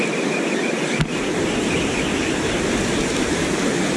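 Ocean surf washing steadily on a beach, with one sharp click about half a second in.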